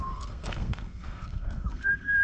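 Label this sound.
whistling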